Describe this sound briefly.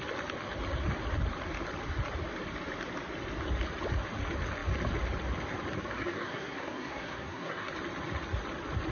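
Steady rush of running stream water.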